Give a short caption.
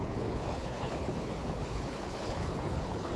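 Ocean surf breaking and washing over shoreline rocks: a steady rushing wash of water.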